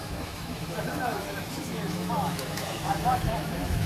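Low, steady propeller hum of a DJI Inspire 1 quadcopter drone in flight, growing slightly louder as it flies over. Faint distant voices of people talking underneath.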